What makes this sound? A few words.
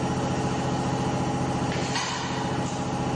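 machinery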